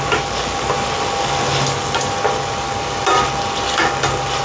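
Onions and sauces frying in oil in a pan, sizzling steadily, while a spatula stirs and clicks against the pan a few times, two louder knocks about three and four seconds in.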